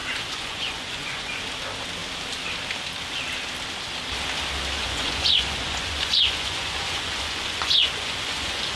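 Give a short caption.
Steady rain falling on garden foliage.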